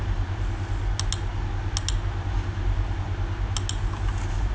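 Computer mouse clicking: three quick pairs of clicks spread over a few seconds, over a faint steady low hum.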